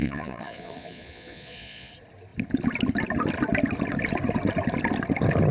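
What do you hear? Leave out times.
Scuba diver breathing through a regulator.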